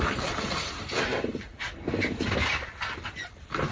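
A few faint clicks and light taps, scattered through a quiet room.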